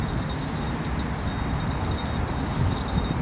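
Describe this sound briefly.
Wind buffeting the microphone with a steady low rumble, over a thin, high jingling ring with faint quick ticks.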